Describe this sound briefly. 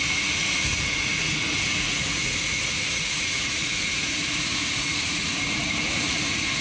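Large vertical band saw running steadily, its blade hissing through timber with a constant high whine.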